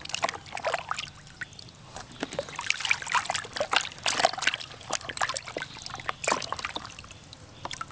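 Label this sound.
pouring water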